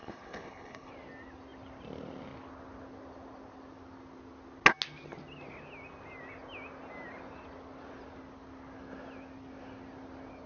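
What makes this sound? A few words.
air rifle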